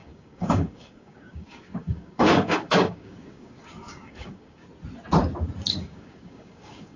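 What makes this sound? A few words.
knocks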